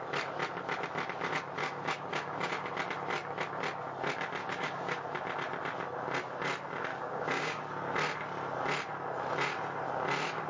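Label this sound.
truck engine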